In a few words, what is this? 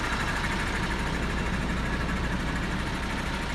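truck engine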